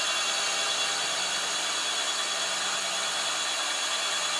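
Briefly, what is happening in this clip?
An end mill on a CNC milling machine cutting aluminium, a loud, steady spindle whine and cutting noise.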